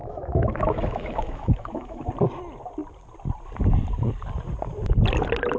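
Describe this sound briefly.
Muffled underwater sound picked up by a GoPro in its waterproof housing below the surface: gurgling bubbles with low rumbles and knocks.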